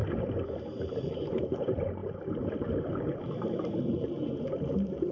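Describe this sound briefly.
Muffled underwater bubbling and crackling from scuba divers' exhaled regulator bubbles, heard through an underwater camera.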